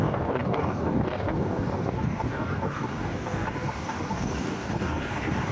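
Road traffic moving through a city intersection, with wind buffeting the microphone. From about one and a half seconds in, a pedestrian crossing signal beeps quickly and evenly, about four beeps a second, the sign that the crossing is open to walkers.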